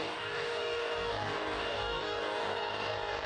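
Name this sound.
air compressor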